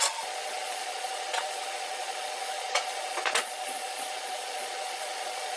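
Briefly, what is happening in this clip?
Cordless drill boring into a raw carrot.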